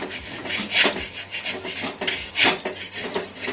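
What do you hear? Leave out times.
A metal spatula scrapes and knocks against a kadhai as it prises a cooked rice-batter pitha off the pan.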